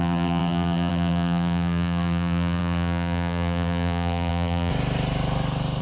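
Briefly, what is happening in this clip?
A small engine running steadily with a low, even hum.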